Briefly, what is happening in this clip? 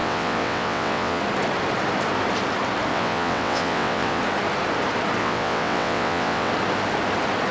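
Heavy rain falling steadily, an even hiss with now and then a single sharper drop tick.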